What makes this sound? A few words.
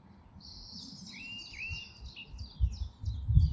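air rifle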